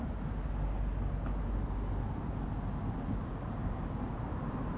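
Steady city road traffic: a constant rumble of passing vehicles, heaviest in the low end.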